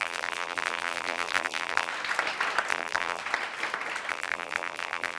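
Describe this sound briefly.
Studio audience applauding.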